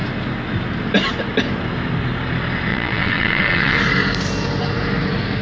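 A man coughing twice in quick succession, about half a second apart, over the steady noise of a car's cabin.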